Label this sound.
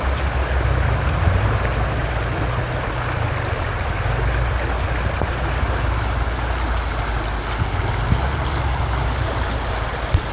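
creek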